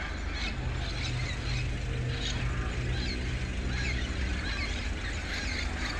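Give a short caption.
Birds chirping and calling in a dawn chorus.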